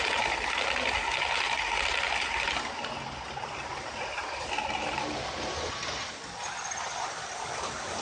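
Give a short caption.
Model electric trains running on a layout.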